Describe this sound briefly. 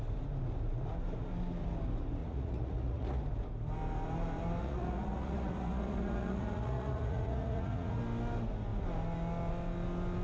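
1994 Mazda Miata's 1.8-litre four-cylinder engine under load at track speed, over a steady low rumble.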